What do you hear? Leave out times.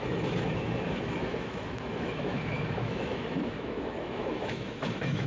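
Two passenger trains passing each other at speed, heard from beside the open side of the moving train.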